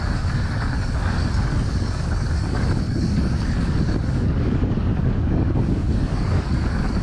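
Wind rushing over the microphone while riding a mountain bike fast downhill, a steady loud rumble with no letup.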